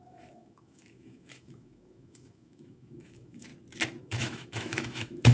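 Hands handling strung tubular coral beads and fishing line: faint scattered clicks and rustling that grow busier and louder about four seconds in, with one sharp click near the end.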